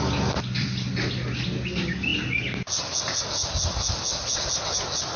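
Cicada singing, a high-pitched pulsing buzz of about five pulses a second that starts suddenly about two and a half seconds in. Before it there is only faint background hum and a single click.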